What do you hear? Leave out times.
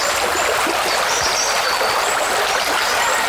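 Steady sound of running water, like a stream, with scattered short high chirps over it.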